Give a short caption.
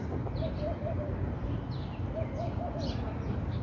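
Dove cooing.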